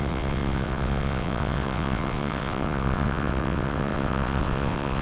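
Steady low rumble of a distant engine, with a faint even hum.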